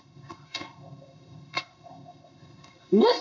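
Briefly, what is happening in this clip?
A few faint metallic clicks from tweezers and lock pins as a lock cylinder is reloaded.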